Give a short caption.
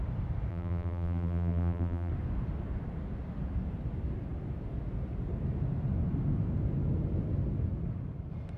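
Jet airliner engines at high power, a deep, loud rumble.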